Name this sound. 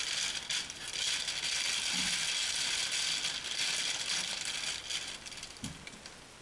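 plastic bag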